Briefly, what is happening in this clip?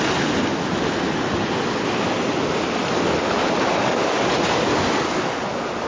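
Small waves breaking and washing against a rocky reef at the shoreline.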